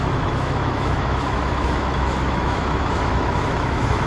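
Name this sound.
truck engine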